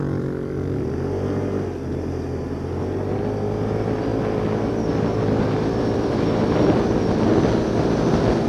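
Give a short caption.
ATV (quad bike) engine running under throttle as the rider drives across open ground.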